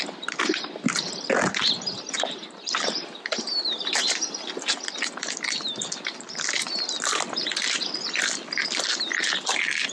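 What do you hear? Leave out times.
Footsteps crunching in snow at a walking pace, a string of short, uneven crunches.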